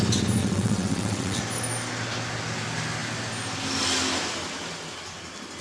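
A motor vehicle engine running close by, loudest at the start and fading away over several seconds.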